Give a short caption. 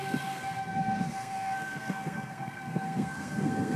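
Outdoor tornado warning siren sounding a steady tone, over the hiss of cars passing on a wet road.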